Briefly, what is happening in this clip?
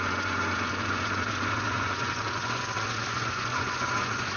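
Formula RP1 single-seater race car's engine running at fairly steady revs on track, heard from the open cockpit over a steady rushing noise.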